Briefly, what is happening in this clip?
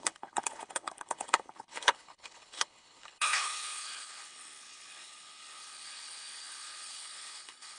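Sharp clicks, knocks and scrapes of a plastic set square, pencil and wood blocks being handled and positioned on a cutting mat.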